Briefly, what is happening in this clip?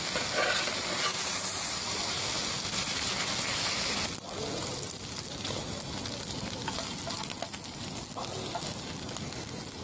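Bacon rashers sizzling steadily in a frying pan.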